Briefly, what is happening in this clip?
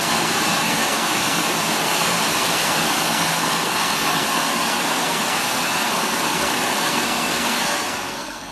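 A JD MacDonald Autobeam hand dryer blowing air with a hand held under its nozzle.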